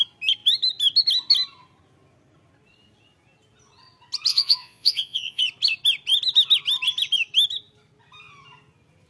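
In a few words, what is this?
white-eye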